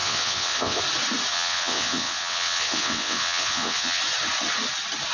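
Water poured into a hot kadhai of fried potatoes, cauliflower and spiced masala, hissing and sizzling loudly as it hits the hot oil, with one light tap about a second in. The sizzle eases gradually as the water settles in the pan.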